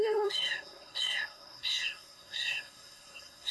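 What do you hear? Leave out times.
Several tiny kittens left without their mother mewing.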